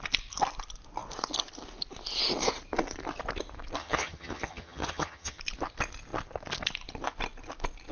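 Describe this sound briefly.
Close-miked eating: a person bites into and chews large pan-fried buns with crisp browned bottoms, giving a dense run of crunches and mouth clicks.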